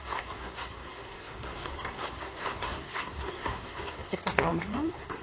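Wooden spatula scraping and clicking against a stainless steel pot as it stirs chopped garlic frying and bubbling in the bottom, over a light sizzle.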